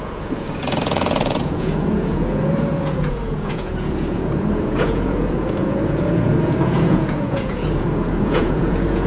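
City route bus heard from inside the cabin pulling away and getting up speed: a low engine rumble that grows louder about a second in, with a drivetrain whine that rises and falls several times as it accelerates through the gears. A short hiss near the start of the pull-away and a few sharp rattles or knocks from the body are heard along the way.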